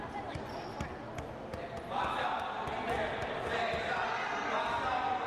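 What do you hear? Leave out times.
Basketball bouncing on a hardwood gym floor during a youth game, amid overlapping chatter from players and spectators that echoes in the large hall.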